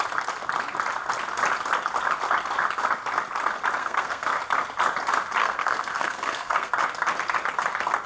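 A group of people applauding steadily with dense, continuous clapping, celebrating a jiu-jitsu black belt promotion.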